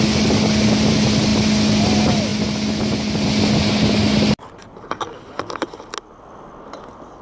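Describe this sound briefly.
Motorboat's engine running with heavy wind and water rush.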